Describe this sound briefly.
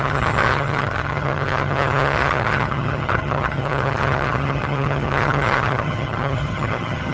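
Motorcycle engine running at cruising speed with wind rushing over the microphone, a steady engine hum under the noise.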